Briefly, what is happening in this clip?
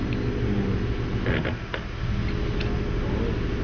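A steady low mechanical rumble.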